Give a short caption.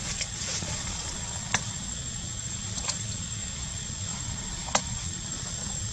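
Steady high-pitched insect drone, typical of crickets or cicadas, over a low hum, with a few scattered short clicks and rustles.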